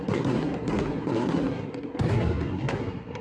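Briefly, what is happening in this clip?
Daytime fireworks barrage.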